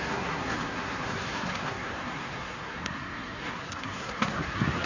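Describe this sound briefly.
Outdoor background noise.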